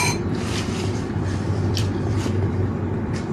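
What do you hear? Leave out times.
Metal spoon and fork clinking and scraping against a ceramic bowl of noodles.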